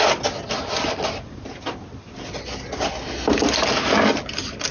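Takeaway packaging handled on a table: foil wrap and a clamshell takeaway box rustle and click. There is a short rustle just after the start, then a few sharp clicks and crinkles a little under three and a half seconds in, with quiet between.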